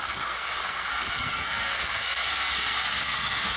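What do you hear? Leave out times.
Caterpillar hydraulic excavator's diesel engine running under working load as it digs and swings, its level rising and falling, with occasional knocks of the bucket in the soil.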